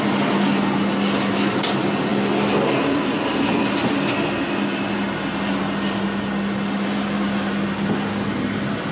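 Steady hum with a constant low tone inside a moving cable car gondola, with one sharp click about one and a half seconds in.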